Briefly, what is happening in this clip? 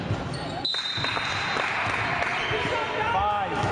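Basketball bouncing on a wooden sports-hall court during play, with players calling out, all echoing in a large hall.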